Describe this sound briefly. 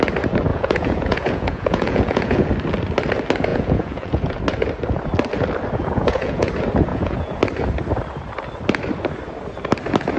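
Fireworks going off.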